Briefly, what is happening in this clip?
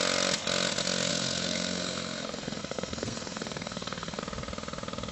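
Clinton two-stroke 3 hp engine in a home-built pedal car running under way, its pitch rising and falling with the throttle.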